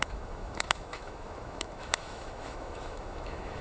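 Small twig fire crackling in a folding Lixada wood-burning camp stove, with a handful of sharp pops scattered through it, two of them close together about a second in.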